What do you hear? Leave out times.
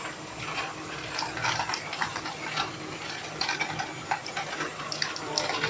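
Pieces of tube ice clattering as they drop out of a tube ice machine and pile into a plastic basket. The machine is releasing its batch of ice (the harvest), over a steady machine hum.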